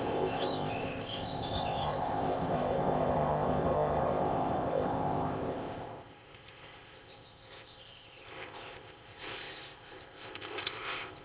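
An engine drones steadily with a wavering pitch, then cuts off suddenly about five and a half seconds in. After a quiet stretch with scattered small clicks, a spinning reel is cranked near the end with a fast rattling whir.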